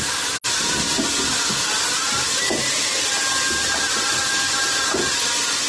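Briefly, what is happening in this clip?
Onions frying in olive oil in a pot, giving a steady sizzling hiss. Irregular sharp knocks of a knife and carrots on a wooden cutting board sound over it.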